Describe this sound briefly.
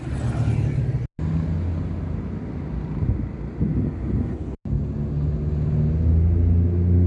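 Road vehicles' engines running as cars and motorcycles come round a bend.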